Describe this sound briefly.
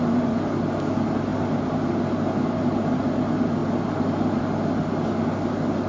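Steady machine-like hum and hiss.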